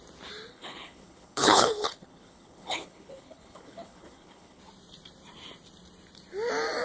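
Toddler pressing her lips against her hand and blowing to make fart noises, several short goes with pauses between. The loudest comes about a second in, a short sharp one about a second later, and a longer one near the end.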